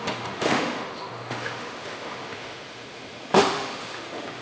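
Basketball thuds echoing in a gym: one about half a second in and a louder one about three and a half seconds in, with lighter taps between.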